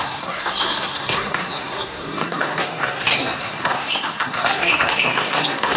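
Table tennis rally: the plastic ball clicking off rackets and the table in quick, irregular knocks, with short pings ringing after some hits.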